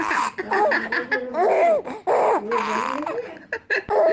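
A young baby laughing in a string of short, breathy bursts and squeals.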